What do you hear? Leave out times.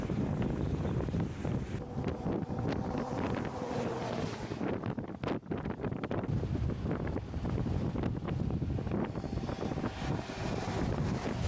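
Heavy rain pelting down, with many sharp drop impacts, growing heavier part way through.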